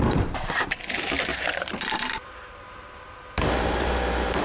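Quick clatter of knocks and clicks from handling the hard plastic parts and packaging of a newly unboxed gas leaf blower. About three and a half seconds in, after a quieter moment, a steady low hum starts suddenly.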